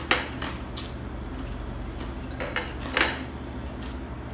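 Eating sounds: a few short, sharp crunches and clicks from chewing crispy chicharon (fried pork skin) and handling it over a plate. A steady low hum runs underneath.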